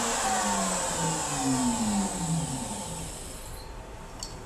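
Router motor of a CNC router table spinning down after a keyhole-slot cut: a whine that falls in pitch and fades out over about four seconds, then a single light click near the end.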